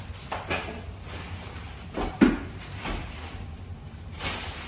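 A few short knocks and clatters from kitchen cupboards being worked in during cleaning, the loudest about two and a half seconds in.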